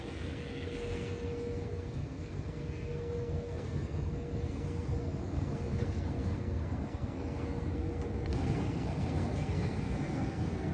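Boat engine running steadily: a low rumble with a constant mid-pitched hum over it, slightly louder near the end.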